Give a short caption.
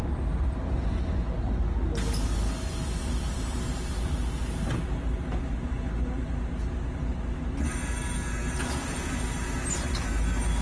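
City bus heard from inside: the engine drones throughout.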